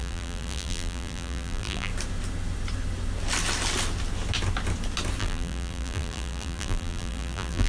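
Paper and envelope being handled: soft rustling and small clicks and taps, with a longer rustle about three and a half seconds in and a sharp tap near the end.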